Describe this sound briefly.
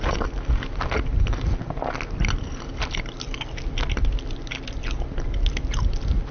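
A person chewing and biting food close to the microphone.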